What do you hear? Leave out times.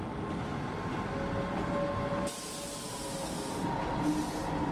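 Class 158 diesel multiple unit running over station pointwork.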